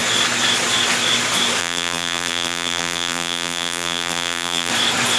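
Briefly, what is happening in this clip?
Cricket chirping: a continuous high, rapidly pulsing trill that keeps going unchanged.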